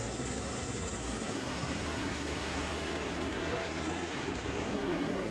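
Truck engine running as it pulls across a level crossing, with a faint tone that rises slowly, over steady motorcycle traffic noise.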